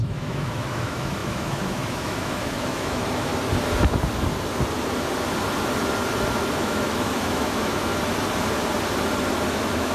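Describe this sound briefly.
The air blowers of an automatic car wash's drying stage, blasting the car, heard from inside the cabin.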